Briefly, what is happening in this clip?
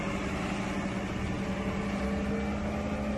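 Diesel engine of an Ajax Fiori self-loading concrete mixer running steadily as the machine pulls away.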